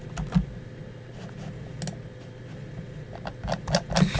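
A few faint clicks, then a denser run of small clicks and knocks with a soft rustle near the end, over a faint steady hum.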